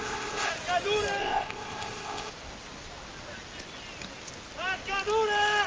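Distant shouts from voices on a football pitch: two short calls, one about a second in and another near the end, over faint open-air field ambience.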